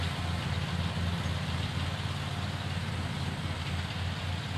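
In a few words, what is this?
lawn mower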